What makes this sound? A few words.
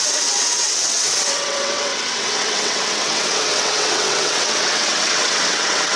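street ambience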